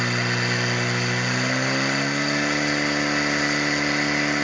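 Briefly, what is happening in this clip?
Portable fire pump engine idling.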